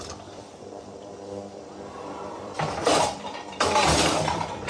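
Clatter of dishes, in two loud bursts about three and four seconds in, over a low steady hum.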